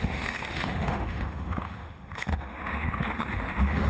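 Surf washing over and around a GoPro at the water line: a churning, gurgling wash of waves with a heavy low rumble of water and wind buffeting the camera, dipping briefly about two seconds in before building again.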